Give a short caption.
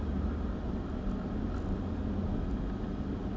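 Steady cabin noise of a moving car: engine and tyre rumble with the air-conditioning blower running, picked up by a windshield-mounted dash cam's built-in microphone. A few faint ticks come through now and then.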